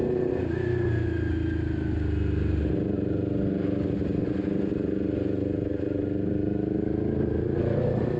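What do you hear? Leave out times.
Kawasaki Ninja 250 Fi's parallel-twin engine running under way, its note rising and falling with the throttle, with a couple of sudden drops and jumps in pitch as the rider changes gear.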